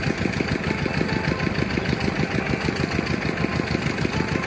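An engine running steadily at idle, a fast even chugging of roughly ten beats a second.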